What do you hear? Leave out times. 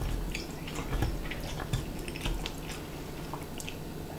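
Eating sounds at a meal table: a spoon and chopsticks clicking against ceramic bowls.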